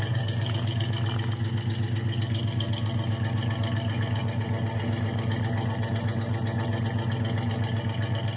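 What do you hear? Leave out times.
Old Chevrolet pickup truck's engine running steadily at idle, a continuous low, even hum with no change in speed.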